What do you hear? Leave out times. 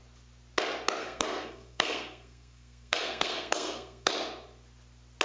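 Hands clapping a practice rhythm of a quarter note, a half note and two eighth notes, repeated. About eleven sharp claps in uneven groups, each ringing briefly in a small room.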